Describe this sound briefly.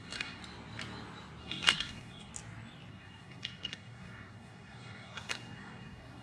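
Sparse light clicks and taps as glasses of milkshake and chocolate pieces are handled on a tray.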